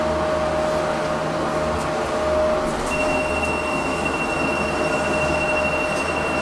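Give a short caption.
Express Lift Co. passenger lift running down, a steady rumble under a steady hum.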